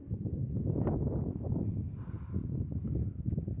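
Loud, uneven low rumble of wind buffeting a phone microphone, with the crunch of footsteps on dry, gravelly dirt.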